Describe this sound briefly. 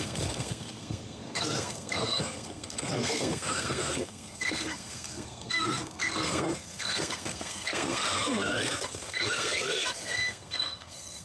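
RC rock bouncer crawling over boulders. Its electric drive whines in short bursts of throttle, and its big tyres and chassis scrape and knock against the rock.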